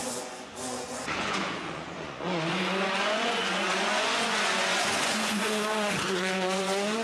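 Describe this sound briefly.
Racing car engines revving hard up through the gears in several short clips one after another. The pitch climbs and drops sharply at each gearshift.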